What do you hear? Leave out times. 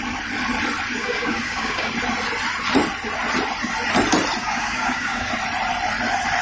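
Chicken sausage slices and French fries sizzling in a deep fryer's hot oil.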